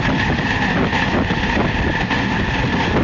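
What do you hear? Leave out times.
Indian Railways passenger train running at speed, heard from inside a coach: a steady, loud noise of the wheels running on the rails.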